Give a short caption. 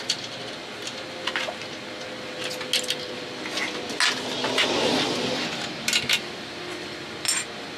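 Metal tools and parts clinking and clattering as they are picked up and set down, a string of sharp clinks at uneven intervals, sped up.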